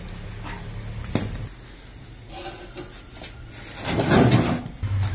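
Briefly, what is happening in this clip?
Handling sounds as cloth-wrapped bread and a round metal tray are moved about on a stone floor.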